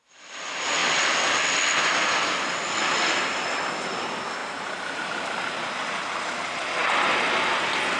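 Dash 8 twin-turboprop airliner passing low overhead on approach, its engines and propellers running with a high steady whine. The sound cuts in suddenly about half a second in, is loudest a second or so later, then holds steady.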